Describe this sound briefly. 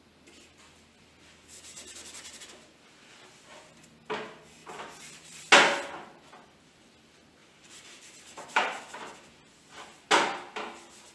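Paintbrush rubbing oil paint onto paper in a series of strokes.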